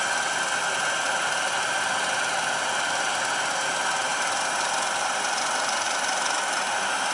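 Handheld hair dryer running steadily: an even rush of blown air with a thin, constant whine from its motor.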